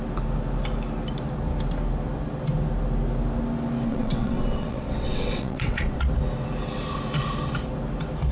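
Scattered clicks of a computer mouse and keyboard, one or two at a time with gaps between them, thickest about five and a half seconds in, over a steady low hum.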